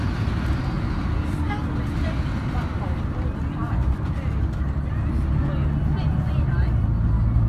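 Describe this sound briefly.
Steady low drone of a 2011 VDL Bova Futura coach's diesel engine with road and tyre noise, heard from inside the passenger cabin while under way.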